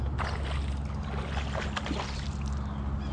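A hooked bass splashing and thrashing at the water surface in irregular bursts as it is reeled in and lifted from the water, over a steady low hum.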